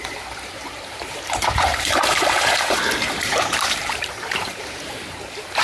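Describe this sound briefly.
A dog running through a shallow stream, its legs splashing the water in bursts, with the stream's trickle between.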